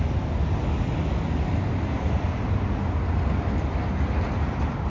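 Steady city traffic noise: a continuous low rumble of passing cars with road hiss.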